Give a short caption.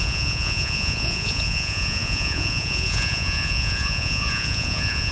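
A steady high-pitched insect drone of three tones stacked one above another, over a constant low rumble.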